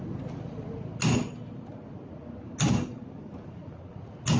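Three hammer blows, evenly spaced about a second and a half apart.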